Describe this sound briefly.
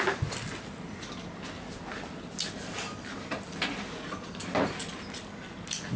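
Eating by hand: fingers mixing and scooping fried rice on ceramic plates, with scattered sharp clicks and taps against the plates, and chewing.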